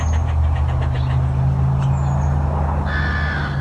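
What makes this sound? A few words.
crow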